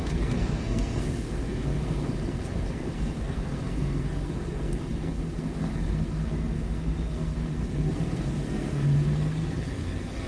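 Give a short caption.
Low, steady rumble of road vehicle engines idling.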